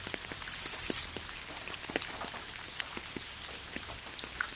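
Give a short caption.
Steady rain falling, with many single drops ticking out close by over an even hiss and a low steady rumble underneath.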